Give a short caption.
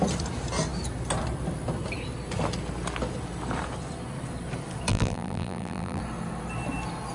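Footsteps and knocks on an RV's folding metal entry steps and on gravel.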